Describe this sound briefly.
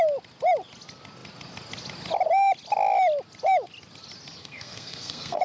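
Spotted dove cooing.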